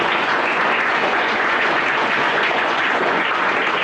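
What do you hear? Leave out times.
Audience applauding.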